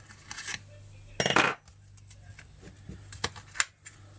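Metal clinks and clicks of a screwdriver and screws as a cover is unscrewed and lifted off a chainsaw's crankcase to get at the oil pump. The loudest moment is a short scraping rattle about one and a half seconds in.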